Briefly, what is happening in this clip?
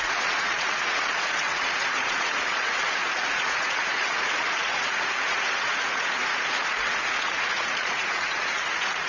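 Concert-hall audience applauding steadily.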